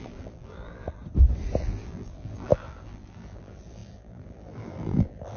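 A person moving about inside a van in the dark: a few short knocks and camera-handling bumps, with faint breathing in between.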